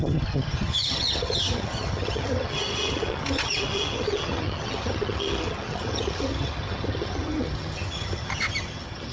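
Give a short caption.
Pigeons cooing over and over in low, repeated notes, with small birds chirping and twittering high above them.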